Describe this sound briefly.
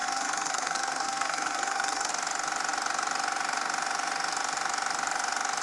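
Film projector running: a steady, fast mechanical clatter and whir that does not change.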